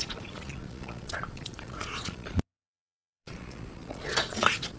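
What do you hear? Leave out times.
Close-miked eating sounds of a person biting into and chewing soft, sticky abiu fruit, sucking the flesh off the rind, with small wet clicks and smacks.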